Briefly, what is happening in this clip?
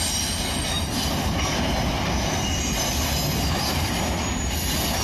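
Union Pacific intermodal freight train's cars rolling past at steady speed: continuous loud wheel-on-rail noise with flickering high-pitched wheel squeal and the clack of wheels over rail joints.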